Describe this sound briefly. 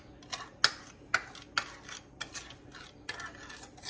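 Metal spoon clinking and scraping against a ceramic plate as it stirs an oily spice paste, in irregular taps with a few sharper clinks.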